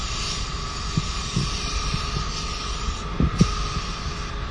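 Paint spray gun shooting white base coat, a thin high air hiss that stops briefly several times in the later part as the trigger is released between passes. Underneath, a low rumble with a few soft thumps.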